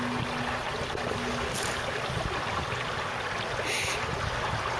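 Shallow highland stream trickling steadily over stones. A faint steady hum is heard for the first couple of seconds, and a short hiss comes about four seconds in.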